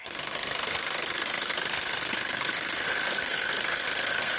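Milwaukee 2868-20 1-inch D-handle cordless impact wrench hammering at full power on a torque dyno, driving straight through its own 1-inch anvil with no adapter. Rapid, even hammering starts just after the opening, a high whine joins about halfway, and it stops sharply near the end of the roughly five-second run.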